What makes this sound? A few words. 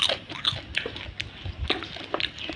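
popcorn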